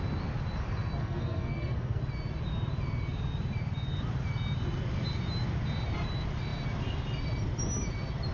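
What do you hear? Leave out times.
Steady rumble of passing street traffic.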